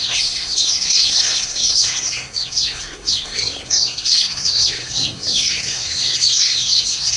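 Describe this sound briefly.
A flock of sparrows chirping continuously from the ivy, many short calls overlapping.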